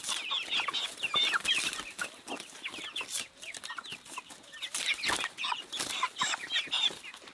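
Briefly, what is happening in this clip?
Hens clucking and squawking as they are handled, with wing flapping and scattered clicks and rustles.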